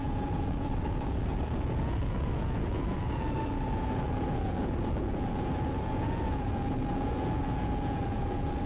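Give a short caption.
Eachine Nano LR3 3-inch FPV quadcopter's brushless motors whining in flight.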